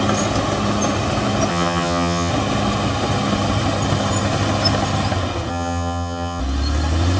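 Caterpillar D6R XL crawler bulldozer's diesel engine running steadily as the dozer works its blade through soil. About five and a half seconds in, the engine note dips lower and then climbs back up.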